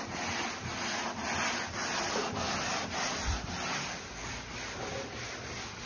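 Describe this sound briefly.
Sandpaper hand-sanding a car body panel coated in filler primer.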